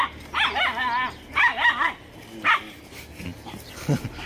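A dog barking in short, high, wavering barks, four of them about a second apart, then falling quiet about two and a half seconds in.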